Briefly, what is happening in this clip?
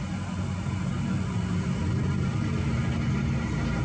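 Heavy diesel engine running low and steady.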